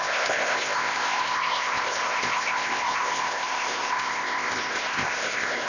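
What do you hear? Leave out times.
Stadium spectators applauding and cheering after a goal. A long steady tone sounds over the applause.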